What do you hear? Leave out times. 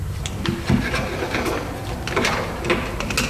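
Plastic fashion dolls being handled make light clicking and tapping sounds as they knock together and against the table.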